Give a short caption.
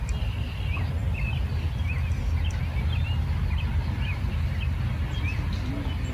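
Small birds chirping in short, scattered calls over a low, gusty rumble of wind on the microphone.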